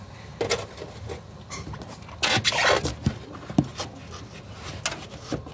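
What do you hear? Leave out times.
Scattered clicks, scrapes and rustles of fingers handling the black plastic wiring connector of an exhaust temperature sensor and the hoses around it.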